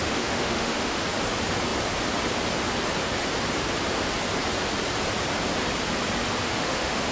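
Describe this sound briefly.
Low, wide waterfall pouring over rock ledges into a rocky creek: a steady, even rush of falling and churning water.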